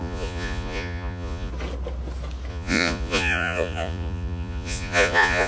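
A person laughing and giggling close to the microphone, in bursts about two and a half seconds in and again near the end, over a steady low hum.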